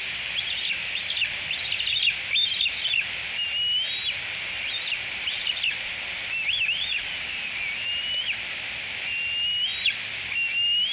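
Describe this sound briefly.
Bald eaglet food-begging.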